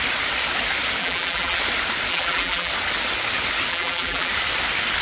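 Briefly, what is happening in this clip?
Small waterfall rushing and splashing steadily over rock.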